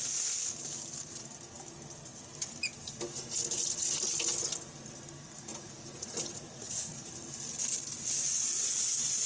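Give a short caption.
Kitchen tap water running into the sink in several spurts, turned on and off, with the water hissing and splashing.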